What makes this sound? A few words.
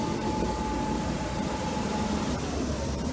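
train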